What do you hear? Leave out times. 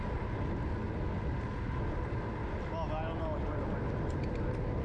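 Steady wind rush on a GoPro Hero 9's microphone while riding a bicycle along a road.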